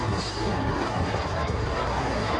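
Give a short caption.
Hong Kong double-decker electric tram running along street track, a steady loud running noise with motor hum.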